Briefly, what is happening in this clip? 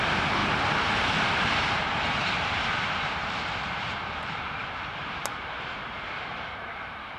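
Electric-hauled container freight train passing close by.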